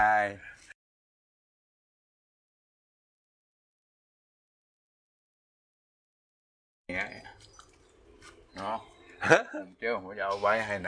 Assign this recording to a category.
Speech > Solo speech